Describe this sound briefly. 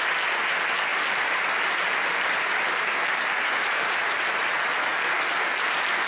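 Audience applauding: a short hush.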